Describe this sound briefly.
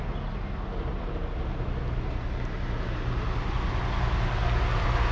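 A vehicle engine rumble swells steadily in loudness.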